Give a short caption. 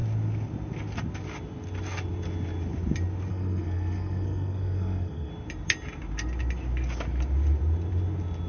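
Diesel engine of a Caterpillar 950G wheel loader running, its speed stepping up and down several times, with scattered metallic clicks and clanks.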